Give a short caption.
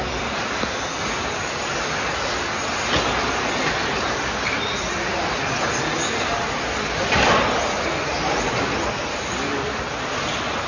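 1:10 electric RC touring cars racing, their brushless motors giving high-pitched whines that rise and fall again and again as the cars accelerate and brake around the track, over a steady noisy background.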